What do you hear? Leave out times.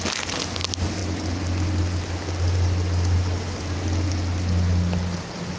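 Heavy rain pouring onto wet asphalt pavement, a steady hiss.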